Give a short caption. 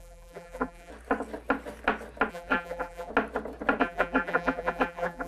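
A quick, uneven run of small metallic clicks and clinks, with a faint ring, as a hose's threaded coupling is unscrewed from a brass service-valve port on a tankless water heater.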